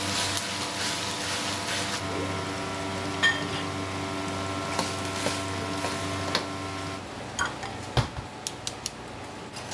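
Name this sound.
wok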